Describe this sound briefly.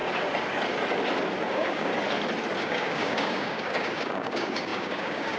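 A train of 16-ton steel mineral wagons rolling past close by: a steady rumble of wheels on rail with clicks and clanks as the wheels pass over rail joints.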